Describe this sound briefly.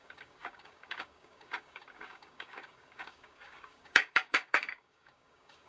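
Hard plastic parts of a Funrise Gazillion Bump and Go Bubble Car clicking, knocking and rattling as they are handled and taken apart, with a screwdriver working its small screws. Irregular sharp clicks and taps, with a few louder clattering clusters.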